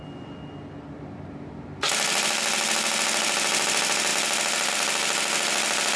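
Tokyo Marui M4 SOPMOD airsoft electric gun (AEG) firing one long full-auto burst, its gearbox cycling shot after shot at a fast, even rate for about five seconds. The burst starts suddenly about two seconds in and stops just before the end.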